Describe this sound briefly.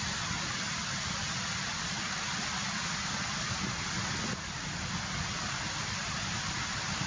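Steady rush of a waterfall's white water pouring between boulders, with a strong low rumble underneath.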